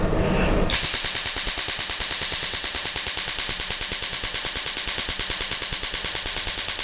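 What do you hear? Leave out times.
Laser handpiece firing rapid pulses onto a carbon peel mask.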